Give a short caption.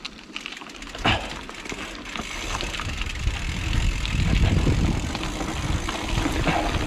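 Mountain bike rolling along a dirt trail.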